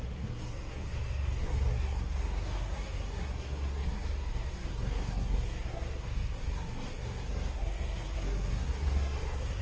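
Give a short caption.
Fishing boat's engine running steadily at trolling speed, a constant low rumble, with the wake churning and wind buffeting the microphone.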